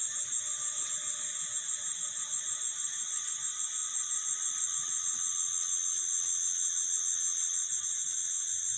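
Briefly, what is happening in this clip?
A chorus of crickets trilling steadily: a continuous, high-pitched, finely pulsing buzz that does not let up.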